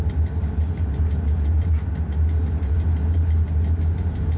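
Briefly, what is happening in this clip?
A train running, heard from inside the driver's cab as a steady low rumble.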